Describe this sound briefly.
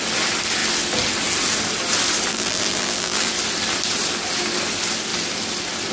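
Okra, tomatoes, peppers and saltfish sizzling steadily in a frying pan as they are stirred with a wooden spoon.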